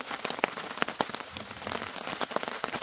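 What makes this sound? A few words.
rain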